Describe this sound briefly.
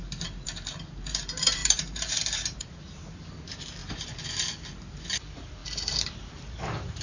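Bicycle chain clinking and rattling as it is handled and fed onto the bike.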